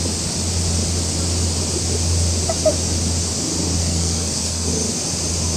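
Gray-and-white cat being stroked, making a low, steady pigeon-like purring coo that breaks off briefly every two to three seconds with its breathing. There is a small click about three seconds in.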